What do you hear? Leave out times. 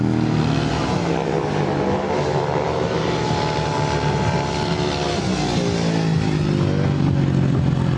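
Speedway motorcycles' 500 cc single-cylinder methanol engines racing around the track in practice, loud and continuous, their pitch rising and falling over and over as the riders accelerate and shut off for the bends.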